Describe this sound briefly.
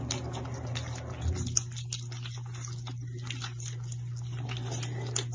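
Kittens eating wet cat food: many quick small clicks of chewing and lapping, over a steady low hum.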